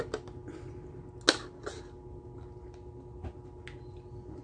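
A few light clicks and taps of plastic as a straw is pushed into the domed lid of a plastic drink cup, the sharpest click about one and a half seconds in.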